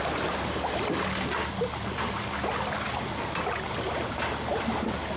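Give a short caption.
A sailboat moving under sail, with water washing along the hull and wind on the microphone, plus scattered faint clicks and creaks aboard.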